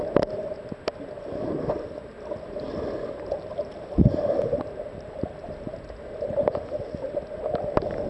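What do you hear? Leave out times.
Muffled underwater noise picked up by a camera submerged in shallow sea water: a steady dull wash with gurgling and many scattered sharp clicks and crackles.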